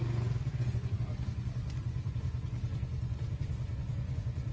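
Side-by-side UTV's engine running at low, steady revs with a fast low pulse as the buggy crawls through a muddy trench.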